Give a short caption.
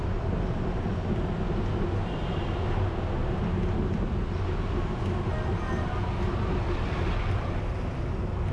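City street traffic heard from a bicycle: cars running past close by over a steady low rumble.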